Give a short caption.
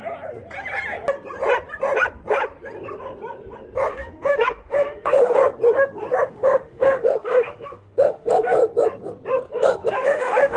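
Many stray dogs in shelter pens barking and yipping together: a dense, continuous chorus of overlapping barks.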